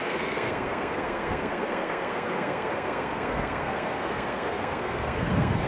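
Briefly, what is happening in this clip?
A small mountain waterfall and rocky stream rushing steadily, with gusts of wind buffeting the microphone now and then.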